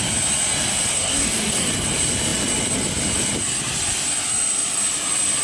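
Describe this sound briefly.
Lockheed C-130J Super Hercules' four Rolls-Royce AE 2100 turboprop engines running on the ground, a steady propeller drone with a high whine. The sound changes abruptly a few times as the shots switch between outside the aircraft and inside the cockpit.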